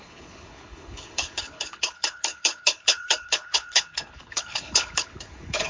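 Wire whisk beating eggs in an enamel bowl, the metal tines clicking against the bowl about five times a second with a faint ringing. The strokes stop about four and a half seconds in, and a couple of louder knocks follow near the end.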